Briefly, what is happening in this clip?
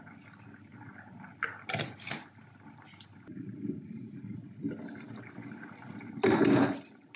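Chicken feet simmering in cola adobo sauce in a pot, the liquid bubbling steadily, with short knocks and clatters of a spatula against the pot now and then.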